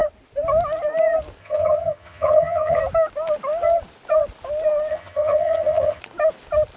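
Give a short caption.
Beagles baying on a rabbit's scent line.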